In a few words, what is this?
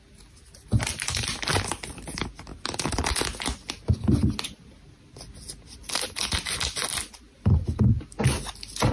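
card pack wrapper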